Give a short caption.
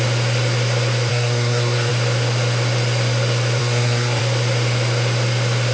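A steady low hum with a faint even hiss underneath, unchanging throughout, with no other sounds.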